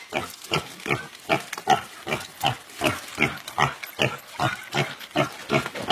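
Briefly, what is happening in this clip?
Pig squealing in distress as dogs attack it.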